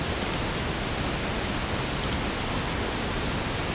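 Computer mouse button clicked twice, each click a quick press-and-release pair, against faint hiss.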